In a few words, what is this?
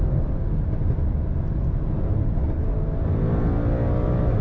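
car engine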